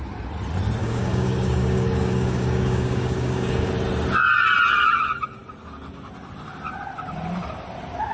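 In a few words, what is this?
pickup truck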